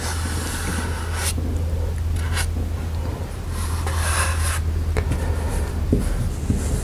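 Fingertips rubbing along a model rocket's paper body tube at the base of a freshly glued tail fin, wiping off excess glue. It comes as a few faint brushing strokes; the longest are at the start and about three and a half seconds in.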